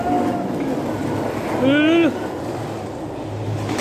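Skateboard wheels rolling over a concrete floor in a continuous rough rumble, with a person's short rising-and-falling shout about two seconds in.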